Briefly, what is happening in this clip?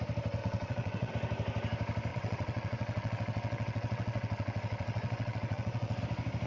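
Yamaha Sniper 150's single-cylinder four-stroke engine running at idle through a newly fitted Mody5 aftermarket power-pipe exhaust, a steady fast-pulsing exhaust note.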